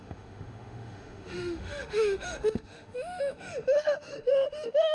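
A child straining as he climbs: breathy gasps and short whimpering vocal sounds that rise and fall, starting about one and a half seconds in, with a single knock partway through.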